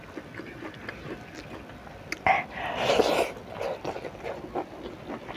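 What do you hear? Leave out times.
Close-miked eating of crispy fried sepat fish.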